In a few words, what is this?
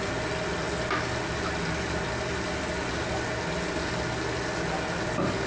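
water tap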